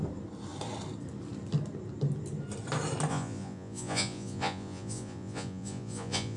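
Spoon clicking and scraping against a serving bowl while milk powder is spread and stirred, with a run of irregular light clicks.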